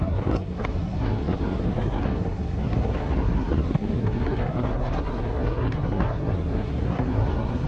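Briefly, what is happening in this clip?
Wind buffeting the microphone of a camera at the window of a moving train, over the steady rumble of the train running on the rails.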